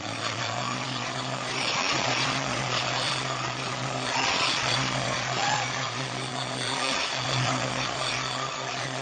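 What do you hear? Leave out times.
Hero Honda CBZ single-cylinder motorcycle engine held at high revs while the bike is spun round on its side in loose dirt.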